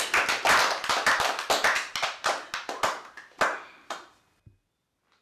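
A small group applauding, with dense rapid clapping that thins out and stops about four seconds in.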